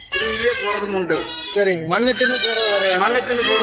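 A young goat kid bleating a few times in quavering cries, over a man talking.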